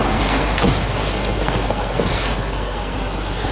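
Steady background hiss and low rumble of outdoor ambience, with a few faint light clicks.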